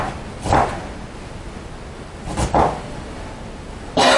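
Cabbage being chopped by hand with a knife: three separate sharp chops a second or two apart, then a louder, longer noisy burst near the end.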